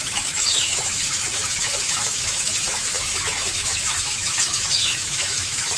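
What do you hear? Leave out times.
Small garden pond waterfall: water pouring over a stone ledge and splashing steadily into the pond.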